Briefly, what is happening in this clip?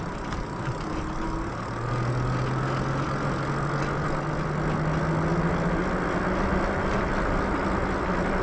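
Lyric Graffiti e-bike's hub motor whining in a steady tone over road and wind noise.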